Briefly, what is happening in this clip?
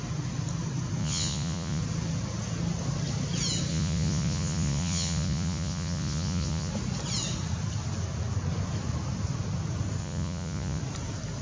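Steady low drone of motor traffic.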